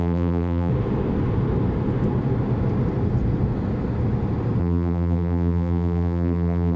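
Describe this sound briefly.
2006 Maserati Quattroporte's 4.2-litre V8 cruising at a steady speed, heard inside the cabin as an even low hum mixed with tyre and road noise.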